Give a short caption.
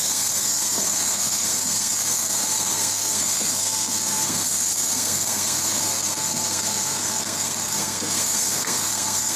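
Sliced onions sizzling in hot vegetable oil in a wok while a wooden spatula stirs them.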